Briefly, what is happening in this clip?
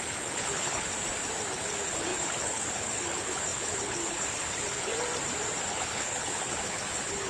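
Shallow stream running steadily over a stony bed, with short low animal calls repeating throughout.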